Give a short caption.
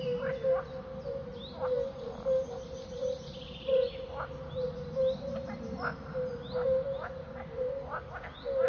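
Wildlife ambience.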